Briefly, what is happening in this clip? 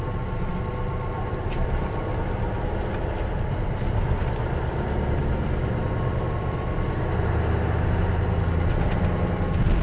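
Engine of a 2002 Mitsubishi Fuso Aero Bus KL-MS86MP coach running as heard from inside the cabin.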